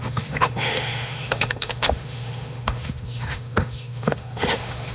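Flat-head screwdriver scraping and clicking against an aluminum thermostat housing as it is worked under a rubber coolant hose stuck to the housing, to pry the hose loose. Irregular sharp clicks and scrapes, the loudest about three and a half seconds in.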